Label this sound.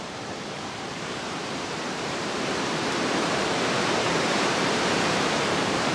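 wind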